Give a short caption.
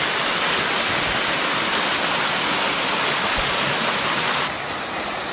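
Steady rush of the Fairy Glen Falls, a woodland waterfall pouring into a rocky pool.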